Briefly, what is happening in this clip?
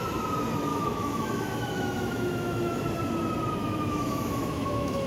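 Rome Metro train arriving at an underground platform over a steady rumble.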